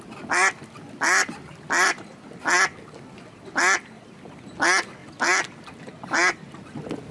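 A duck quacking: nine short quacks, about one every three-quarters of a second.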